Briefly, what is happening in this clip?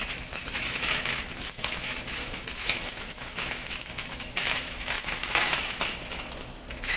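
A block of dry instant noodles being crushed and crumbled by hand, brittle crackling and snapping as the strands break and pieces drop onto newspaper.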